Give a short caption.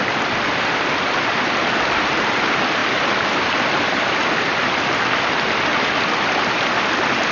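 Small woodland stream babbling over rocks in a steady, even rush of running water.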